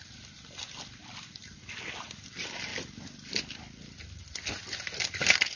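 Irregular splashing and sloshing of swamp water with sharp crackling clicks, growing busier about two seconds in.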